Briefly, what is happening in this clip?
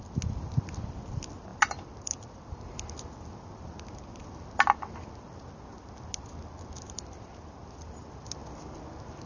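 Acorns being shelled by hand: the shells crack and snap open in scattered sharp clicks.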